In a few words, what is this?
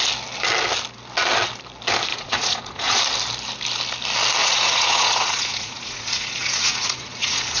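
slime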